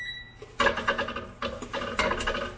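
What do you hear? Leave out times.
Kitchen cooking noises: a plastic spatula scraping and tapping in a nonstick frying pan in irregular short bursts.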